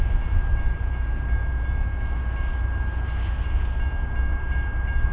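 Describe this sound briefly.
Horn of an approaching freight train's lead SD70ACe locomotive, heard from a distance, sounding for the grade crossing.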